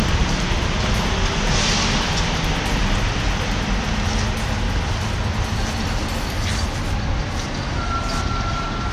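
Steady low rumble of truck engines running in the yard. A thin, steady high tone comes in about seven and a half seconds in.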